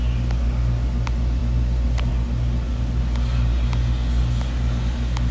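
A steady low mechanical hum, with a few faint clicks.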